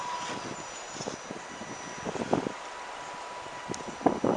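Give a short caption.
Axial SCX10 Deadbolt RC crawler's tyres clawing up a bank of loose dirt and stones.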